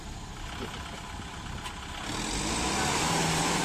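Kubota tractor's diesel engine running in a muddy paddy, revving up and growing louder about two seconds in as it works under load.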